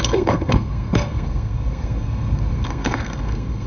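Several short sharp clicks and knocks, the loudest about a second in, from handling an electric rice cooker and pushing its mains plug into a power strip near the end.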